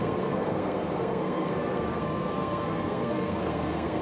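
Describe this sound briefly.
Helicopter in flight heard from inside the cabin: steady, loud engine and rotor noise with a high whine of several constant pitches over it.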